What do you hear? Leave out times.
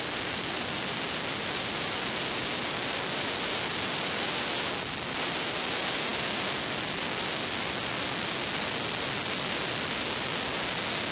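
Biplane engine and propeller at takeoff power during the takeoff roll, heard from the open cockpit as a loud steady rushing noise.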